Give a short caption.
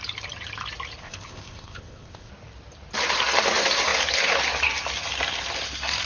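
A stream of water pouring into a steel bowl while a hand swishes and rinses chopped vegetables and leafy greens. The water runs in several spells with short quieter gaps between them.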